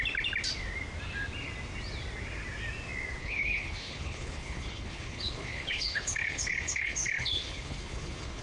Heidekampgraben, Mauerweg, Berlin - nightingale
nightingale at Mauerweg (former Berlin Wall area)
(Sony PCM D50, Primo EM172)
Berlin, Germany, June 2018